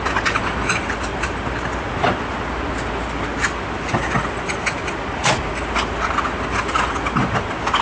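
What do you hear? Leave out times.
Irregular light clicks and knocks of a plastic torch body being handled and closed up during reassembly, over a steady low hiss.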